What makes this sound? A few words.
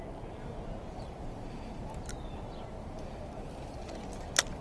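outdoor ambience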